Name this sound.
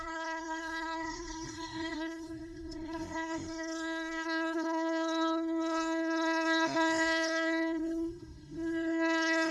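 freight train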